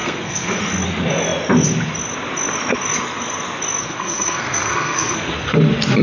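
Insects chirping in a steady, high, pulsing trill, a few pulses a second. A few dull knocks and a sharp click cut in, the loudest knocks near the end.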